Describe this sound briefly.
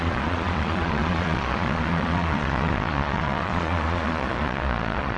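Steady wash of road traffic from a busy multi-lane street below, a continuous hum with no single vehicle standing out.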